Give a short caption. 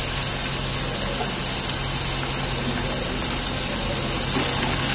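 Diced potatoes frying in oil in a non-stick pan.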